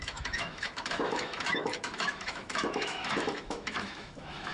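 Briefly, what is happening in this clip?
Shop engine hoist at work with an engine hanging from its chain: a dense, continuous run of rapid metallic clicks and rattles.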